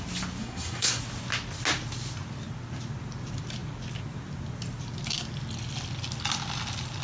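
A few soft clicks and rustles from a paper cup with a straw and a plastic water bottle being handled, over a steady low hum.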